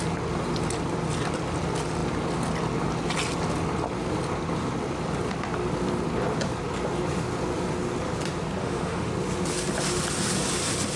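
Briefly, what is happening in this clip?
Large commercial dough mixer running steadily, its motor humming as the dough hook turns through flour, with scattered light clicks and knocks.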